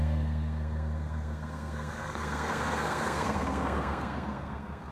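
A Citroën Berlingo van drives past close by. Its low engine hum fades after about two seconds, while tyre and road noise swells to a peak around three seconds in and then dies away as it goes by.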